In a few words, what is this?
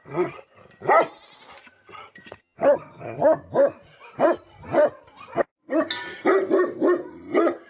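dog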